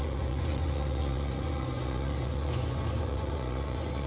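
A steady low mechanical drone, like an engine running at an even idle.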